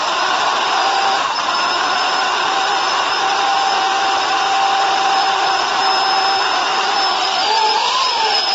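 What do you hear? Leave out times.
Small electric drill running steadily with a thin whine as its oiled bit bores into the die-cast metal body of a 1:64 toy car, drilling out a tail light.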